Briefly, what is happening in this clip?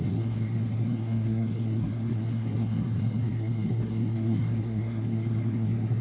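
Airport apron transfer coach running, a steady low engine hum with a faint high whine throughout, heard from inside the bus.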